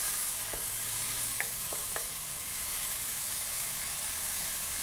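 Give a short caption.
Garlic, ginger and scallion sizzling in a wok with a splash of soup stock, stirred with a wooden spatula. The sizzle is steady, and the spatula knocks lightly against the pan a few times.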